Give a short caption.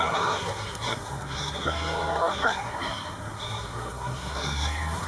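Canada geese honking: a string of short calls, some coming in quick runs.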